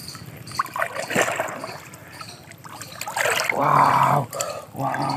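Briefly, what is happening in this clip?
Muddy water splashing and sloshing as a bamboo polo fish trap is plunged down into shallow water, in a few separate bursts.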